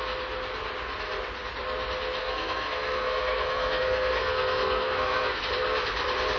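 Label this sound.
steam locomotive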